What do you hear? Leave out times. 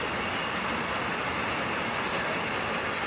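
Container freight train rolling past, a steady rumble of wheels on rail that slowly grows louder.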